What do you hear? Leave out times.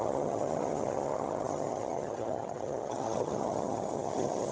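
Small surf waves breaking and washing up the beach, with wind buffeting the microphone.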